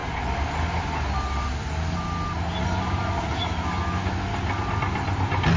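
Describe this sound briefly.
Heavy diesel earthmoving machinery at work, a bulldozer and dump trucks.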